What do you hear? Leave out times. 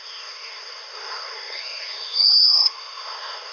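White-capped redstart calling.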